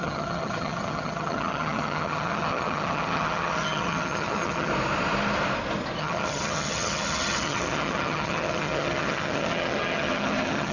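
Articulated lorry's diesel engine running as it slowly pulls away with a loaded low-loader trailer, with a sharp hiss of air from its air brakes about six and a half seconds in, lasting about a second and a half. Wind buffets the microphone.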